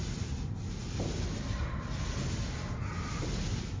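Airless paint sprayer hissing steadily as paint is sprayed onto a ceiling from a pole extension, with short breaks in the hiss about once a second.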